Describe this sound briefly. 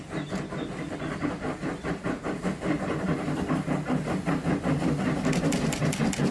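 Steam locomotive pulling away. Its exhaust beats start slow and quicken steadily as it gathers speed.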